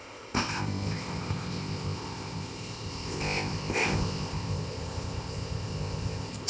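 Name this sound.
engine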